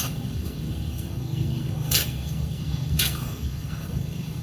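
A blade cutting bamboo in three short, sharp strokes, about a second or two apart, over a steady low hum.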